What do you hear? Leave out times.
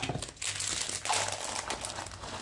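Crinkly wrapping being handled and torn.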